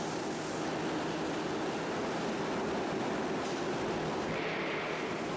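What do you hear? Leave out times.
Steady rushing, churning water in a stainless-steel fish-washing tank, the wash agitated into froth to tumble and thaw frozen fish, with machine noise from the line mixed in.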